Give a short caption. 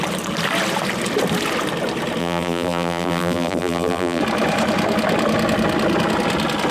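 Running river water splashing and trickling, with scattered small knocks and clicks of handling over it.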